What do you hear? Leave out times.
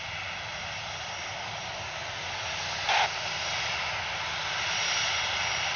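Boeing 737's turbofan jet engines running at low taxi power: a steady rushing hum with a thin high whine on top.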